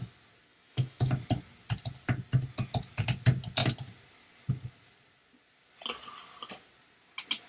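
Computer keyboard being typed on: a quick run of keystrokes for about four seconds, then a few scattered key clicks.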